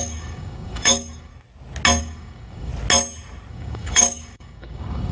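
Hammer blows on a steel stake being driven into the ground: five ringing metallic clangs about a second apart.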